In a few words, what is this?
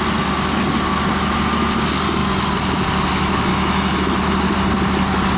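bulldozer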